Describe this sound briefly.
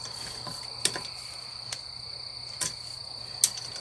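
Ratchet wrench clicking as it is worked on the bolts of a motorcycle's stator cover: about ten sharp clicks at irregular spacing as the bolts are snugged down gently in a crisscross pattern. A steady high insect trill runs underneath.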